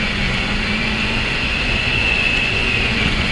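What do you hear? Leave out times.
Snow Joe snow blower running steadily while clearing snow: a high motor whine with a lower hum beneath it, wavering slightly in pitch.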